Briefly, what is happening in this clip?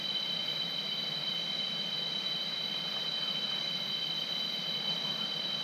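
A steady, high-pitched two-tone drone from rainforest insects, over the even rush of the river.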